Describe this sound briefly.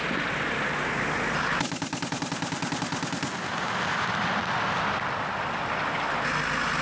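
Machine guns firing several short bursts of rapid automatic fire, over the steady running of military vehicle engines.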